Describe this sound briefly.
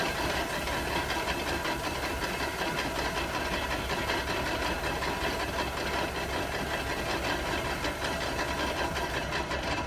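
Small portable steam engine running steadily with a hiss, driving belt-driven threshing machinery, with a steady whine over the mechanical noise.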